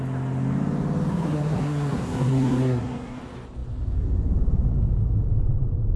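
Ford Mustang's engine running as the car drives up, a steady pitched note that grows louder. About three and a half seconds in, it gives way abruptly to a deep, pulsing low rumble.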